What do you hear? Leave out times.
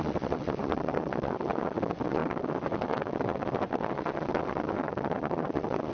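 Strong wind blowing across the camera microphone: loud, steady noise with constant gusty crackle, and surf mixed in beneath it.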